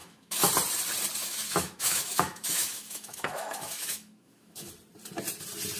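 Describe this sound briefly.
Disposable aluminium foil food containers and lids being handled: foil crinkling and clattering in irregular bursts as the lids are pressed on and crimped down.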